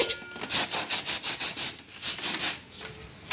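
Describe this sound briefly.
A compressed-air blow gun hisses as it blows dust out of a car's engine bay, over a steady motor hum.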